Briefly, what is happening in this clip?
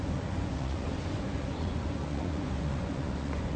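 Ferry's diesel engines running steadily: an even low rumble that holds without change.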